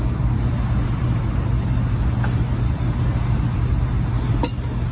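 Steady high-pitched insect chorus over a continuous low rumble, with one sharp click about four seconds in.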